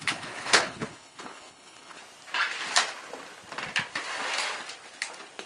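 A freshly sawn shagbark hickory slab being pushed by hand across the top of the log on a sawmill bed: wood scraping on wood with several knocks, the loudest about a second in.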